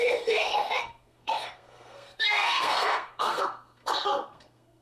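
A man coughing hard from bong smoke: a long, rasping hacking fit at the start, then single harsh coughs about a second apart.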